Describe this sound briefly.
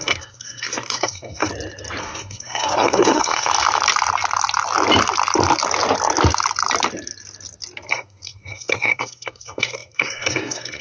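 Water dripping and spraying from a water pipe as a brass tap is worked onto it with pliers and a wrench, with scattered metallic clicks and scrapes from the tools.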